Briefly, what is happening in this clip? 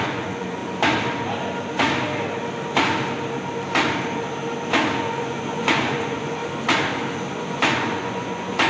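Paper sheet-cutting machine running.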